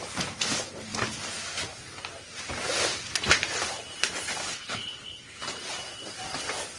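Footsteps and scattered light knocks on a wooden plank floor.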